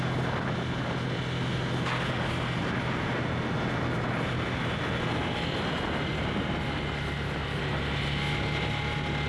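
Side-by-side utility vehicle driving at a steady pace along a gravel track. Its engine gives a steady drone under the noise of the tyres on gravel.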